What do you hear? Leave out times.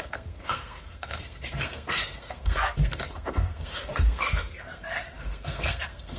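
A Boston terrier mouthing and play-biting a man's hand: irregular wet chewing, mouth clicks and snuffles, with paws and body scuffling and thumping on the couch.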